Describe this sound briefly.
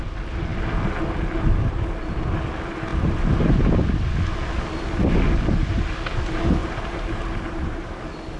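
Wind buffeting the microphone of a bicycle-mounted camera while riding, swelling and falling in uneven gusts, with a faint steady hum underneath.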